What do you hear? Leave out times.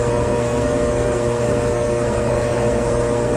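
Forced-air heating system running on a call for heat: a steady hum and rush of air with a constant whine.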